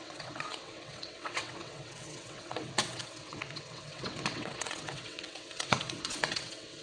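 Fish frying in hot oil in a wok, a steady sizzle full of sharp crackles and pops, as a metal spatula stirs and turns the fish. The loudest pops come about three and six seconds in.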